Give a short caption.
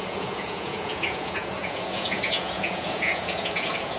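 Cooking fat squeezed from plastic pouches into a large iron karahi over a stove, with a steady rushing noise and scattered small crackles and pops.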